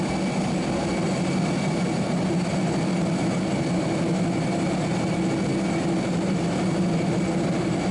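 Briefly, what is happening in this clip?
Airbus A320 jet airliner heard close by at its stand: a steady high turbine whine with several sharp tones over a strong low hum, unchanging throughout.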